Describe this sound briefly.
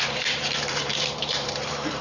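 Painter's tape being peeled off a wooden cabinet leg and handled: light, scattered clicks and crackles.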